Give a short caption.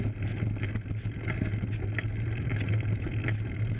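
Road bike rolling up a rough dirt road, heard through a camera mounted on the bike: a steady low hum with constant rattling and ticking from the tyres and the mount.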